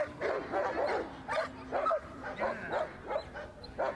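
Belgian Malinois barking over and over in short, high yipping barks, about three a second.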